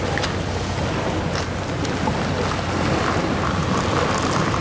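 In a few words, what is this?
camping stove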